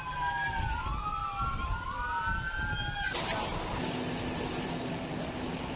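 Several emergency vehicle sirens wailing at once, their overlapping tones slowly rising and falling. About three seconds in they cut off abruptly and give way to a steady rushing rumble with a low hum.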